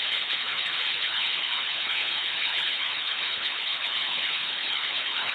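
Battered chicken and shrimp deep-frying in a tray of bubbling oil: a loud, steady sizzle.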